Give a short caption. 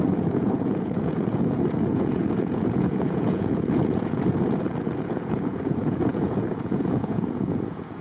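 Steady road and wind noise of a car being driven, with no speech.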